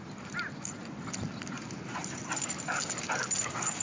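Poodles playing close by: a short, high, rising whine about half a second in. From about two seconds on comes a louder, quick patter of short sounds as the dogs run up, with breathing and scuffling.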